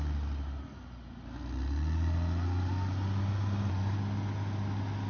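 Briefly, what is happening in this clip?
CAT D6R XL crawler bulldozer's diesel engine running under load as it cuts and pushes soil.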